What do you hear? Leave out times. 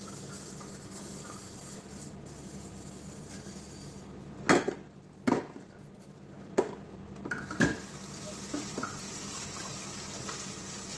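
Stainless steel pots, pans and dishes clanking and clinking against each other and the sink as they are washed by hand, in irregular knocks.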